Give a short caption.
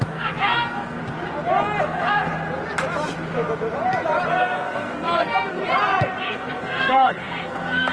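Overlapping distant voices of players and onlookers shouting and calling across an indoor soccer field, with a few sharp knocks.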